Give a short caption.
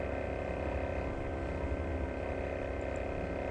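Steady electrical hum with several constant tones, the background noise of a computer recording setup.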